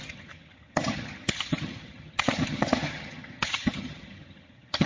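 Distant gunshots: about eight sharp cracks, fired singly and in quick pairs at irregular intervals, each trailing off in an echo.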